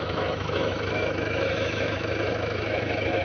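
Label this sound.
tractor engine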